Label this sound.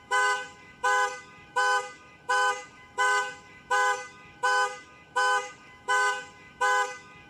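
car alarm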